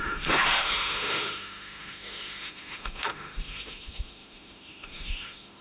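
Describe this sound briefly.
Songbirds singing and calling in a chorus of short chirps and trills.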